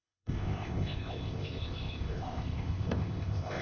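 Street traffic noise with a heavy low rumble, starting abruptly about half a second in after a silent gap, with faint voices and brief high horn toots over it.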